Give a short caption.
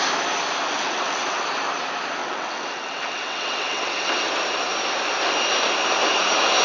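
InterCity 125 diesel high-speed train running past at speed.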